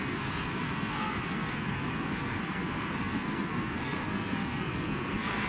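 Steady rush of muddy floodwater running fast.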